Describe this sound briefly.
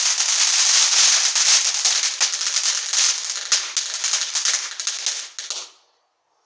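Ground firework erupting.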